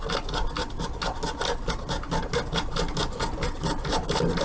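A screw being turned back in with a screwdriver: a rapid run of small scraping clicks, with one louder knock near the end.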